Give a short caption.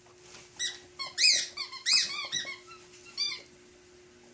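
Rubber squeaky dog toy squeaked over and over as a dog chews it: short, high squeaks that come in quick runs of two or three.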